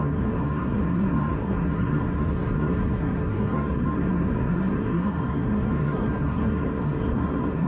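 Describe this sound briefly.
Cabin noise of an Airbus A320 in flight: the steady drone of the engines and rushing air, with several steady humming tones held throughout.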